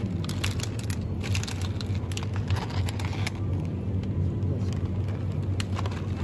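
Clear plastic egg cartons crackling and clicking faintly as they are picked up and handled, in a cluster of quick clicks and a couple of later single clicks, over a low steady hum.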